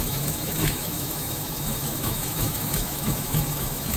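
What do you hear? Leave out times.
Kitchen faucet running water into a stainless steel sink over whole black bass.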